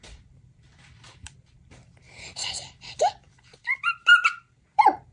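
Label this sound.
toddler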